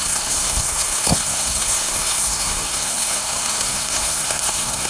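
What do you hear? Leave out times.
A thick piece of meat sizzling in a cast iron skillet over a portable gas camp stove: a steady frying hiss with scattered small pops and crackles of spitting fat.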